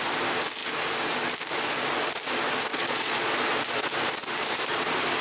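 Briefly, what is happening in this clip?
Crisp crust of a mini Vietnamese baguette (bánh mì) crackling as hands squeeze and tear it open: many small, irregular crackles over a steady hiss.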